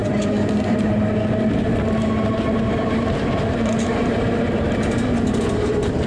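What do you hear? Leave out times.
Electric tramcar running along the line: a steady hum from its motors and gears, with a few tones that drift slightly in pitch.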